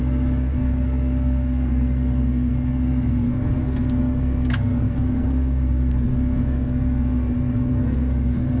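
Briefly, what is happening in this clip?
Bobcat mini excavator's diesel engine running steadily, heard from inside the cab, with scattered clanks and rattles from the machine.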